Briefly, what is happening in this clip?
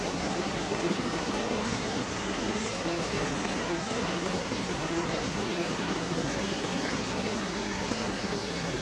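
Muddy floodwater rushing down a wadi channel: a loud, steady noise of fast-running water.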